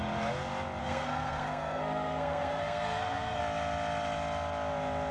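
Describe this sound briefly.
Drag-racing Fox-body Ford Mustang's engine held at high revs for a burnout, its rear tyres spinning on the strip.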